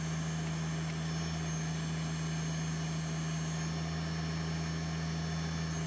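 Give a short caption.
LS MT1-series compact tractor's diesel engine running at a steady speed while its backhoe digs.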